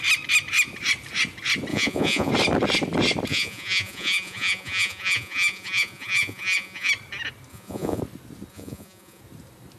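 Peregrine falcon chick calling while it is handled for banding: a rapid run of harsh, high calls at about three or four a second that stops abruptly about seven and a half seconds in. A low rushing noise swells under the calls about one and a half to three and a half seconds in.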